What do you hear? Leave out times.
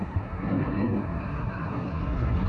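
Airbus A319-112 jet airliner on final approach, its CFM56 turbofan engines running with a steady loud rush and a whine that bends in pitch as it passes.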